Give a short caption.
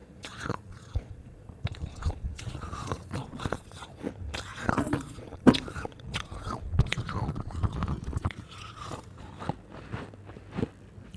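Close-miked crunchy eating: a person biting and chewing a crisp, dry food right at a clip-on microphone, with many sharp, irregular crunches.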